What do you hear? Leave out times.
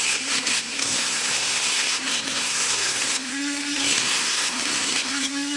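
Flex-shaft rotary tool spinning an abrasive point against the steel of old pliers: a steady motor whine with a grinding hiss. The pitch dips and rises again several times as the point bites into the metal and eases off.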